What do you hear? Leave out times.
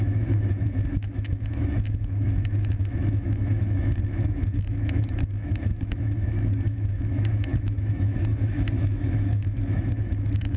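Wind and road noise of a road bicycle at racing speed: a steady low rumble with frequent small clicks and rattles.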